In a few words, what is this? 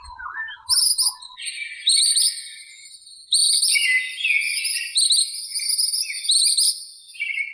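minivet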